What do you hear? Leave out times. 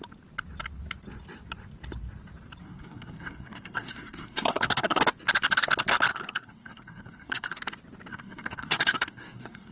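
A hand scratch awl scraping and picking at the base of a pine bowl, heard as short bouts of faint scratching at irregular intervals.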